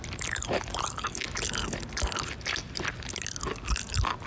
Sound effects > Objects / House appliances
FOODEat Chew crunch break crush crush food grind eat constant
chewing a crunchy, crushing banana, mashed and ground, producing a slight echo with each bite.